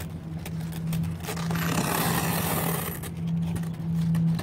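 Cloth-backed sandpaper strip being peeled off a sanding drum and wound by hand into a loose roll: stiff papery crackling and rustling with many small clicks, over a steady low hum.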